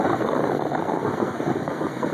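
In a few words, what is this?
wind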